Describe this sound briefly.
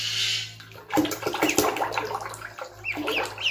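Magpie ducklings peeping in short high calls.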